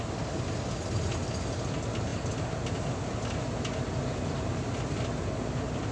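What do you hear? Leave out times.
Steady engine and road noise inside a BRTC bus cabin as it drives along a highway, with vehicle horns tooting now and then.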